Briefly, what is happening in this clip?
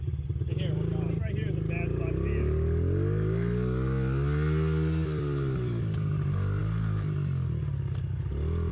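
Honda CRF50 pit bike's small single-cylinder four-stroke engine heard from on board under racing throttle, its pitch climbing as the throttle opens and dropping as it eases off, several times over.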